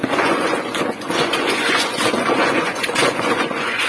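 Hands scrubbing and swishing shellfish together in a plastic basin of water to rinse off the mud: a steady mix of scraping, small clicks and sloshing.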